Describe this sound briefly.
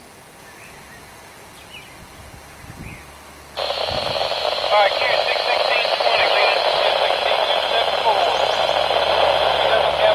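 Railroad scanner radio.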